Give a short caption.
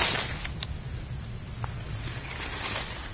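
Steady high-pitched insect buzz, with short high chirps repeating irregularly.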